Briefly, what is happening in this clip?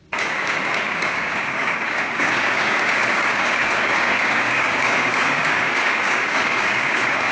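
An audience applauding.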